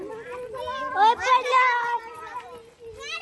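Several children's voices chattering and calling out over one another, loudest about one and a half seconds in.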